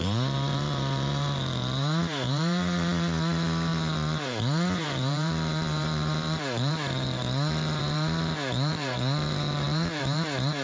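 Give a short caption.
Two-stroke gasoline chainsaw cutting a log at full throttle, its engine pitch dipping and recovering over and over as the chain loads in the wood.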